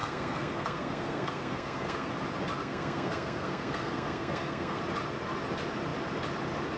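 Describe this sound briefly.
GE U18C diesel-electric locomotive CC 201 83 05 at idle: its eight-cylinder GE 7FDL diesel engine running at a steady, even idle with a constant hum and no change in speed.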